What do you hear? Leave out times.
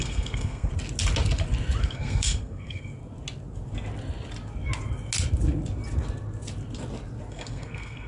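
Dry twigs being snapped and handled as kindling for a wood fire.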